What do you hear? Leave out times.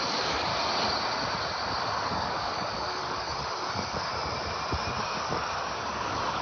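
Airbus A350 on final approach passing low overhead.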